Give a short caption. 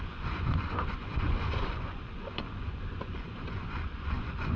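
Wind buffeting the camera's microphone, with surf washing in the background.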